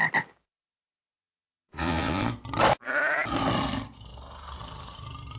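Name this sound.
animals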